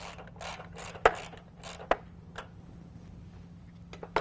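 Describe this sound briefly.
Hand ratchet with a 3/8-inch socket tightening nuts onto studs, making irregular runs of short clicks with a few louder sharp knocks among them.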